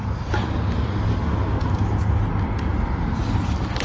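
A steady low rumble with a hiss over it, with a couple of sharp clicks, about half a second in and near the end, as the plastic gauge cluster is worked loose from its mount.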